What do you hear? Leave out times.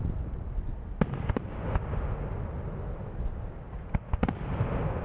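Aerial firework shells bursting one after another.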